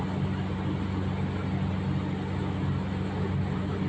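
Steady low mechanical hum with an even hiss over it, a constant background drone.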